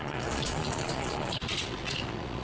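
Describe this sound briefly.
Rosé tteokbokki sauce simmering in a frying pan, a steady bubbling hiss.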